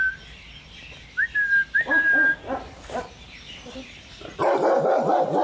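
A person whistles a steady, high note, twice in short stretches. Near the end, dogs break into a quick, loud burst of barking lasting about a second.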